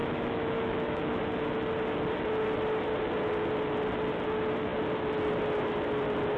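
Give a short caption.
Snowmobile engine running at a steady cruising speed, heard close up: one even drone that holds nearly the same pitch throughout, over a dense rushing noise.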